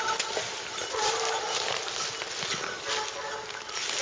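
Porcelaine hounds baying as they trail a hare: about three long, steady-pitched cries, roughly a second or more apart.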